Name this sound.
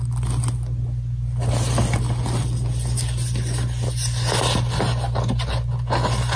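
book pages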